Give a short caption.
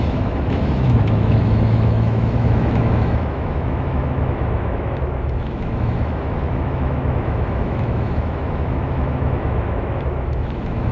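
Pickup truck engine pulling away.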